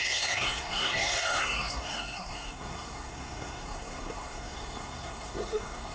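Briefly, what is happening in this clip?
Insects trilling steadily at a high pitch.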